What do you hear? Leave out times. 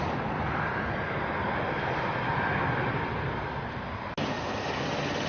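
Steady road-traffic noise, an even rush of cars with a low rumble.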